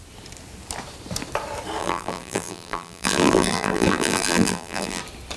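Hands handling wiring and small tools at a workbench: scattered light clicks and rustles, then a louder stretch of rustling and clattering for about a second and a half in the middle.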